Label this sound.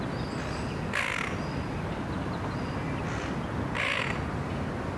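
bird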